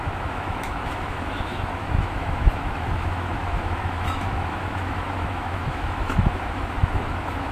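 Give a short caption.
Steady background noise with scattered light clicks and taps as wooden spring clothespins are handled and pulled apart.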